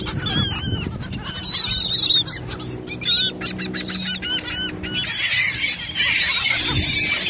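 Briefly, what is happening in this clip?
A large flock of gulls calling.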